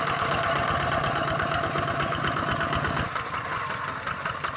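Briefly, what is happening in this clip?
Kubota ZT140 walking tractor's single-cylinder diesel engine running under load as it pulls a disc plough through dry soil, with a fast steady firing pulse.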